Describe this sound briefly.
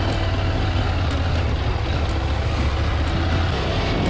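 Adventure motorcycle engine running steadily with a low hum as the bike rides a rocky dirt track. Scattered light clicks and knocks come through from the rough surface.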